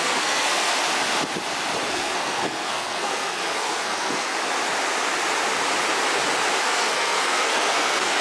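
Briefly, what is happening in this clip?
Whitewater creek cascading over rocks: a steady rush of water.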